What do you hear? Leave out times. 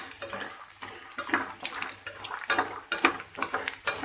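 Wooden spatula stirring raw peanuts frying in a stainless steel pan: quick scrapes and knocks against the metal and the nuts rattling, over a light sizzle.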